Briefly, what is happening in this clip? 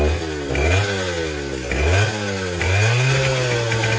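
Gas chainsaw cutting through a large log.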